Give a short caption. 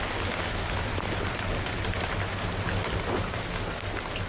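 Rain falling steadily.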